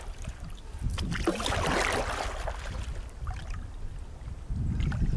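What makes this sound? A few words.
kayak paddle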